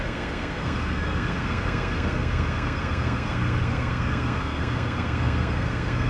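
Self-propelled modular transporter moving a rocket tank section, its power unit running with a steady low hum over a noisy hiss.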